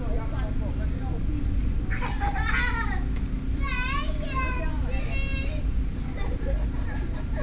鹽埕區新化里, Kaoshiung City - Sitting on the roadside
Sitting on the roadside, Traffic Sound, Tourist, Birdsong, Bicycle Sound
Binaural recordings, Sony PCM D50 + Soundman OKM II
Kaohsiung City, Taiwan, 21 May 2014, ~18:00